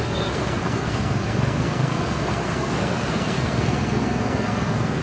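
Steady low drone of a ship's or boat's engine running, over a haze of background noise.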